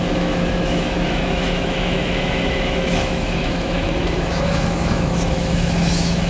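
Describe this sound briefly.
Cabin sound of a ZiU trolleybus under way: a steady electrical hum over road rumble.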